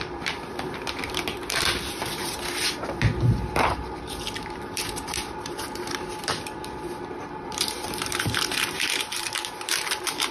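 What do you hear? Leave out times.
Paper rustling and crinkling as a strip of paper is slid into an envelope and pressed into its corner, with scattered light taps and clicks.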